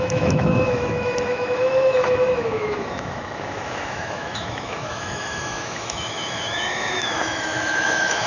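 Electric ducted-fan motor of a radio-controlled MiG-29 model jet whining on landing approach. Its pitch falls about two and a half seconds in, and a second steady whine rises near the end.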